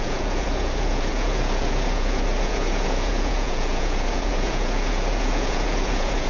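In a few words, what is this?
rain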